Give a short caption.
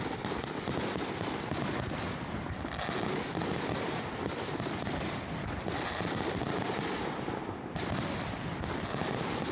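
Fireworks display.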